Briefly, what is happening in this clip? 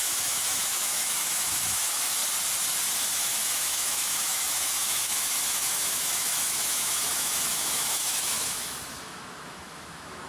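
Ryko SoftGloss Maxx 3 touch-free car wash spraying a car with high-pressure water jets, a steady loud hiss.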